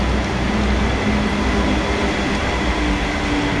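Steady low rumble of outdoor street and crowd background noise, with no distinct event in it. Right at the end a man's voice starts, saying "Benvenuti".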